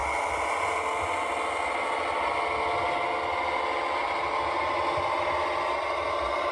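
Lenz V60 model diesel shunting locomotive running along the track, with a steady diesel-engine drone and the model's motor and wheel noise.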